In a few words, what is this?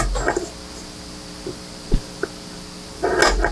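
center punch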